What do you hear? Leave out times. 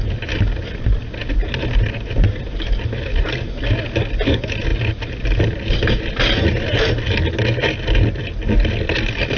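Aluminum ground ladder rattling and clanking as it is carried, with a steady wind rumble on the microphone.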